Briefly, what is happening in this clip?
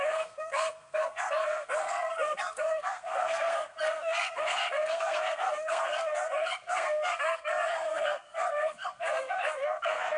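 A pack of beagles baying on a rabbit's trail.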